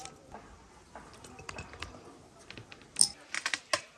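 Hands pitting ripe cornelian cherries: soft squishes of the fruit and light, irregular clicks and taps on a metal tray, with a quick run of sharper clicks about three seconds in.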